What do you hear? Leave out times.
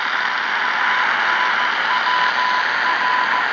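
Morse code received on a portable shortwave radio tuned to 5800 kHz in the 49-metre band: one beep tone keyed on and off in dots and dashes, over a constant hiss of static from the radio's speaker.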